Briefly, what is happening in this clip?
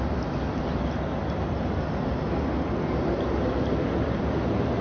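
Shrimp trawler's engine running steadily under way, a low, even drone.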